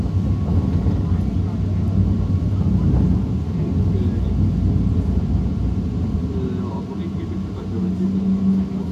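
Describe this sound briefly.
Alstom Citadis Spirit light-rail train running along the track, heard from inside the car as a steady rumble.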